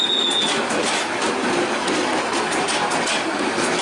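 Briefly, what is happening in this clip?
Chinese-built passenger coaches rolling past on the track, their wheels clicking over the rail joints in a quick, continuous clatter.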